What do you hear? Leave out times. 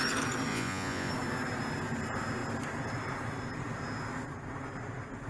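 Radio-controlled foam plane's new motor and propeller throttling up for takeoff.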